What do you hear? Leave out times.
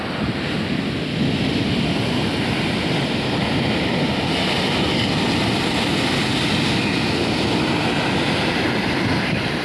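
Rough sea surf breaking and foaming up a sand beach.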